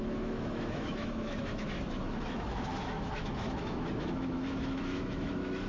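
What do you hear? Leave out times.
BMW E36 coupe's engine heard from inside the cabin under hard track driving, its pitch climbing slowly under acceleration and dropping again at lifts and gear changes, over steady wind and road noise.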